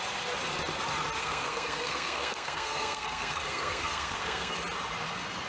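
Tri-ang OO-gauge Hall class model steam locomotive running on the track with its train of coaches: a steady motor hum and wheel rumble. Its gears are showing a little grinding, which the owner found after test running.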